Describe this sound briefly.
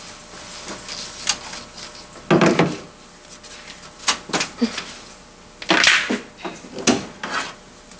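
Scattered knocks, clicks and clatter of household objects being handled.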